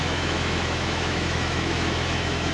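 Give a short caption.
Baler-twine production line running: inflow twister and tape-line machinery giving a steady mechanical drone with a low hum.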